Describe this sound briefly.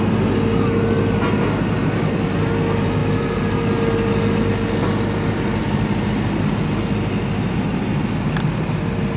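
LIANXING remote-control toy excavator running: a steady mechanical hum with whining motor tones that shift in pitch as it drives on its tracks and works its arm.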